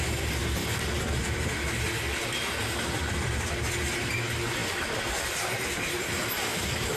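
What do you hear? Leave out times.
Freight grain train of covered hopper cars passing close by at a grade crossing.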